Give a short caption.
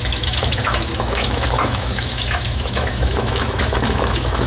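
Chicharon bulaklak (pork mesentery) deep-frying in an electric deep fryer: the oil bubbles and crackles steadily, with many small pops. A steady low hum runs underneath.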